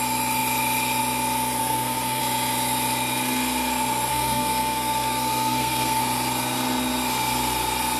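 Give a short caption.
Electric power tool working wood, its motor running steadily with a constant whine and hiss.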